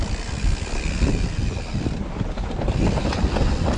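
Mountain bike riding fast over a rough dirt forest singletrack: a steady low rumble from the tyres, broken by many short knocks and rattles as the bike hits bumps and roots.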